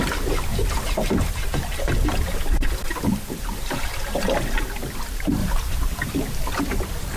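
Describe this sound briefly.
Wind buffeting the microphone of a hat-mounted camera, with water slapping against the hull of a drifting boat.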